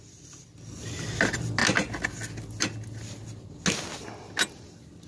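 Steel line wrench clicking and knocking against a transmission cooler line fitting on a radiator as it is worked loose: about six sharp metal clicks spread over a few seconds, the loudest nearly two seconds in.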